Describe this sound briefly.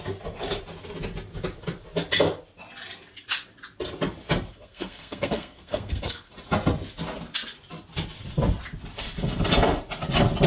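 Irregular scraping, clicking and cracking as the damaged skin of a hollow-core masonite door is cut and pried away around a hole.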